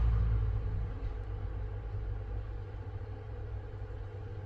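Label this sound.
phone keypad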